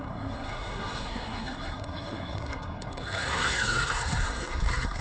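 Wind rumbling steadily on the microphone. About three seconds in, a spinning reel's drag squeals for about two seconds as a big stingray pulls line off it.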